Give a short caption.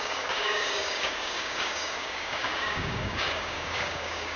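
ČD class 810 diesel railbus approaching and passing.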